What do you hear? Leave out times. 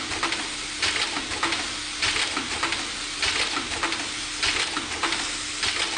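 Automatic HDMI connector assembly machine running, a continuous fast clatter of small metal parts and mechanisms, pulsing in a regular cycle, over a steady hum.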